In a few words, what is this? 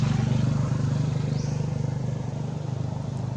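vehicle engine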